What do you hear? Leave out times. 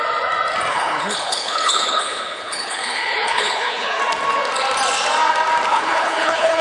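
Basketball game in a large, echoing sports hall: a basketball bouncing on the wooden court.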